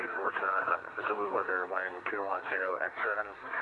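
Aviation radio voice traffic played through a PMA450A audio panel: continuous, narrow-band radio speech over a steady low hum.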